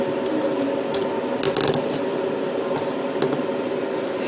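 Plastic zip tie being handled and threaded through a hole in a servo arm: a few light clicks, then a quick cluster of sharp clicks about one and a half seconds in as the tie is pushed and pulled through, over a steady faint hum.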